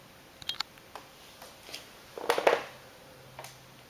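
A few scattered clicks and knocks, the loudest two close together about two and a half seconds in, against quiet room tone.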